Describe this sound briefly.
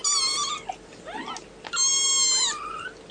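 Three-week-old kittens mewing.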